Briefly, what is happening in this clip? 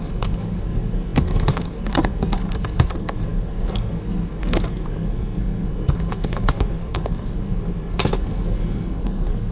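Computer keyboard typing: keys struck irregularly in short quick runs with pauses between, a few strokes louder than the rest. A low steady hum runs underneath.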